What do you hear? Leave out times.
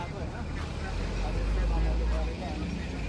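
Road traffic on a busy street.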